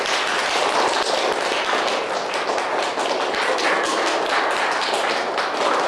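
Small audience applauding: steady clapping with individual claps audible.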